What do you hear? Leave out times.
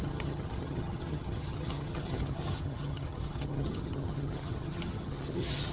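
Peugeot Expert van with a 1.6-litre engine driving slowly across packed snow toward the microphone and pulling up, engine running and tyres on snow, over a heavy low wind rumble on the microphone.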